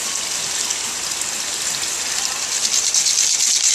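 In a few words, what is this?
cocktail shaker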